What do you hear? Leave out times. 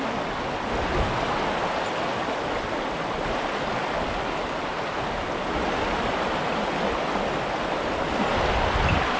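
Mountain river water rushing steadily through a gorge, an even wash of noise.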